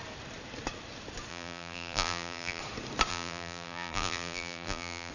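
Badminton rally: rackets hitting the shuttlecock about once a second, each a sharp crack, with short squeaks of shoes on the court between hits over a steady arena murmur.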